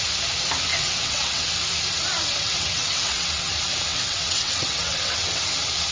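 Steady sizzle of chopped onions sautéing in oil in a kadai, with a couple of light clicks near the end.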